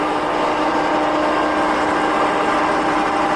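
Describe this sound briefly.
Cincinnati 2ML horizontal milling machine running under feed, its cutter milling a keyway along a metal shaft with oil coolant flooding the cut.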